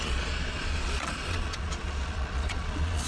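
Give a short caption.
Several sharp clicks of the buttons on a VW Transporter's dashboard radio unit being pressed.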